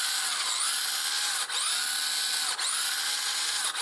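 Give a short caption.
Electric motor and gear drivetrain of a Tamiya TL01B buggy whining as it is run on the bench through a mechanical speed controller.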